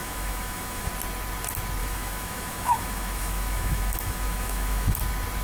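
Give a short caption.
Computer mouse clicking, about seven short sharp clicks at irregular intervals, over a steady low hum.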